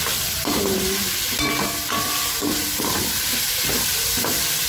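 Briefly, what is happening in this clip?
Chicken, carrot strips and onion sizzling in a stainless-steel wok as a long-handled metal spoon stirs them.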